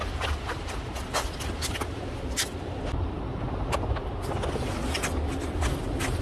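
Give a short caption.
Footsteps on a dirt trail and leaf-covered stone steps, with scattered crunches and crackles of dry leaves underfoot over a low steady rumble on the microphone.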